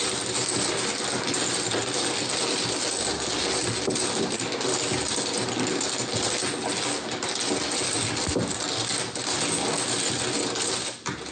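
Dominoes being shuffled on a table: hard tiles clicking and clattering continuously, with a couple of louder knocks.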